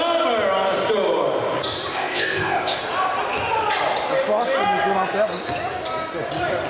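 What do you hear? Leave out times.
Basketball dribbled on a hardwood gym court during live game play, with players and spectators shouting over one another throughout.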